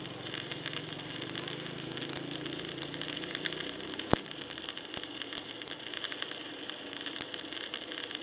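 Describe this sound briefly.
Stick (MMA) welding at 190 A with a 4 mm electrode: the steady hissing crackle of the arc, with a few sharp pops scattered through it.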